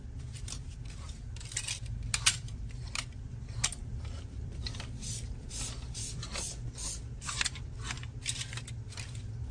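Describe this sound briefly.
Needle and thread worked by hand through lining and cloth in quick fell stitches.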